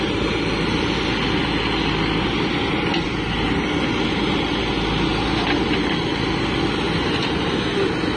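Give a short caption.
Steady diesel engine noise from a Sonalika tractor idling close by.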